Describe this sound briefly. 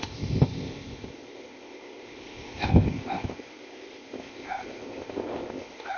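An animal's short pitched calls.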